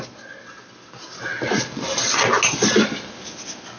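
Folded paper towel rubbing and squeaking across a dry-erase-painted panel, a burst of wiping strokes starting about a second in and dying away about three seconds in.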